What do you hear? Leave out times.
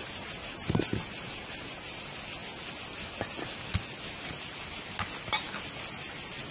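Steady high-pitched chorus of insects, with occasional sharp clinks and knocks.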